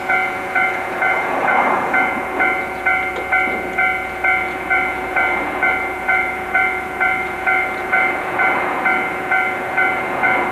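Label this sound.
crossing bell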